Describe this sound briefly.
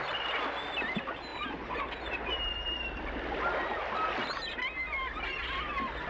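Many birds calling over one another in a dense chorus of short chirps and whistles, with a steady low rumble underneath.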